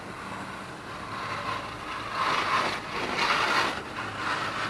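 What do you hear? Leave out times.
Chairlift in motion, a riding chair's sound.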